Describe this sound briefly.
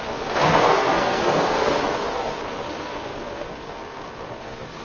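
Ocean waves washing onto a shore.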